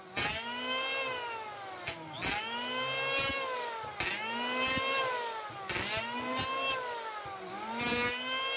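Lotus 580-watt handheld electric planer cutting a hardwood board in repeated passes. Its motor whine rises and falls in pitch with each of about six strokes, sagging under load as the blades bite into the hard wood, with a knock at the start of each pass.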